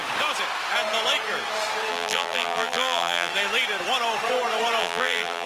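A man's drawn-out exclamations over the audio of a televised basketball game, with steady crowd noise and a few sharp knocks.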